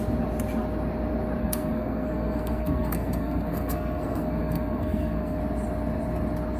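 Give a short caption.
Steady aquarium motor hum with one constant tone.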